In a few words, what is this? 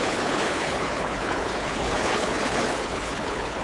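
ship's whistle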